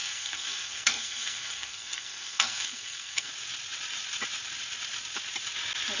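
Shredded cabbage frying in oil in a metal kadai, a steady sizzle, while a spatula stirs and mixes it, scraping and clicking against the pan a few times.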